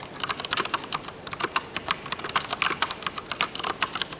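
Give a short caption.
Typing on a Leopold FC700RT mechanical keyboard with Cherry MX Brown switches.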